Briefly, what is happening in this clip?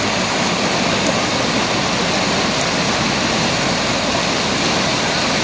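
River whitewater rushing steadily over the rapids and wave features of a whitewater park, a continuous even noise.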